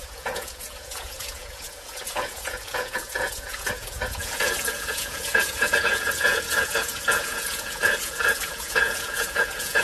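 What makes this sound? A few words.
water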